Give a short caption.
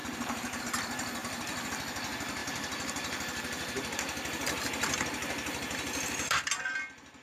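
An engine runs steadily throughout.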